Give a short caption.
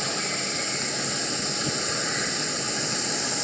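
Steady ambient background noise with no clear tones.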